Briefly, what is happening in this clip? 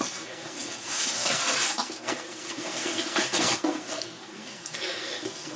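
Irregular rustling and scraping strokes from sweeping up small bits of packing, with a few sharper knocks among them.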